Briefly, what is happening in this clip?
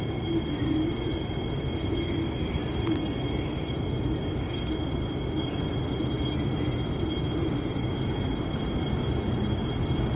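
Underground metro station platform behind screen doors.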